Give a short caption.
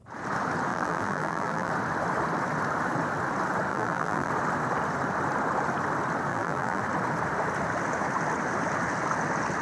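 Shallow stream water running over and between rocks.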